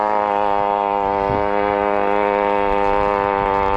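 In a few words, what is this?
scooter engine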